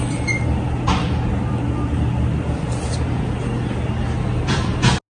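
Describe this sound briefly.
Steady low rumble of background noise, with a couple of faint clicks.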